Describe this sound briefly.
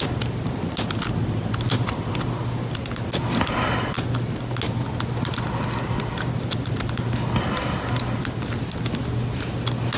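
Lock pick working the pin stack of an EVVA euro cylinder under tension: scattered small metallic clicks and ticks in irregular bunches.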